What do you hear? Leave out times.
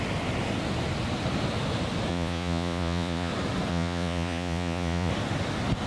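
Muddy floodwater pouring over a rocky cliff as a waterfall: a steady, loud rush of water with wind on the microphone.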